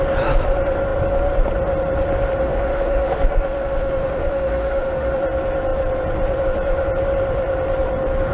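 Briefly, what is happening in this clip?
Modified electric scooter's brushless outrunner motor whining steadily while cruising. The pitch sinks slightly over the ride, over a low rumble of wind and tyres on a rough path.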